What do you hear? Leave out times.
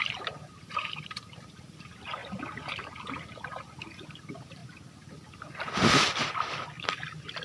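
Water trickling and splashing against a small fishing boat.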